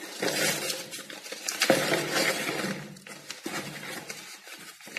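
Plastic bubble wrap and paper packing rustling and crinkling by hand while medicine boxes are pulled out of a cardboard carton, as irregular crackles that fade toward the end.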